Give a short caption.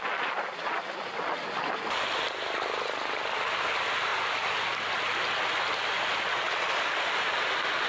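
A Honda scooter riding through rain and floodwater.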